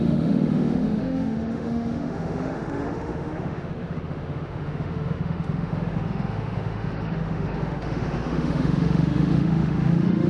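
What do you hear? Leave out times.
Farm tractors driving past one after another, their diesel engines running with a steady low drone.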